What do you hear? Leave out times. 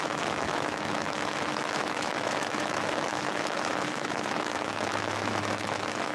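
Steady rain with many fine drop ticks close to the microphone, over a faint steady hum.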